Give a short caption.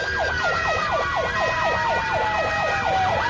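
Several ambulance sirens sound together.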